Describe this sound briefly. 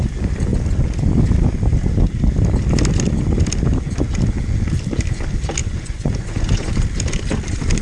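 Wind buffeting the microphone over the low rumble of a downhill mountain bike riding fast over a rough trail, with many sharp rattling clicks from the bike.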